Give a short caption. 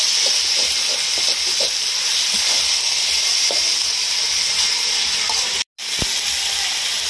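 Glass noodles and cabbage sizzling in an aluminium wok with a steady hiss, while a metal spatula stirs and scrapes them, clinking against the pan again and again.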